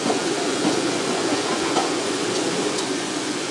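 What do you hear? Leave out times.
Steady rumbling noise of a large pot of boiling broth on a food-stall burner, with a few sharp clinks of steel ladles against the pot.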